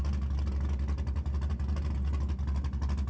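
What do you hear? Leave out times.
A car engine idling close by: a loud, steady low rumble that never changes pitch or level, with no revving.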